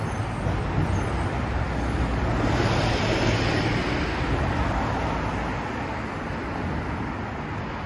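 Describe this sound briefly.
City road traffic passing.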